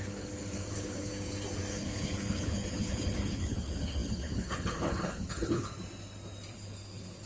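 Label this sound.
washing machine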